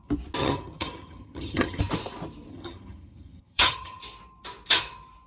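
Steel shelving unit with wooden shelf boards being taken apart: a string of sharp clanks and knocks as the boards are lifted out and the frame is handled, several followed by a short metallic ring.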